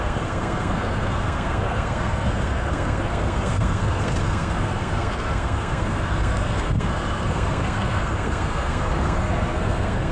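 Steady outdoor background rumble and hiss, with two brief knocks about three and a half and six and a half seconds in.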